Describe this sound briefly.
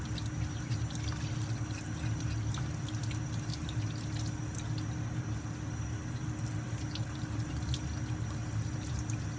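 Tap water running steadily into a sink as snail meat is rinsed and scraped under it, with scattered light clicks.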